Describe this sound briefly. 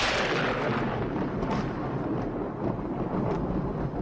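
Thunder: a low rolling rumble fading away.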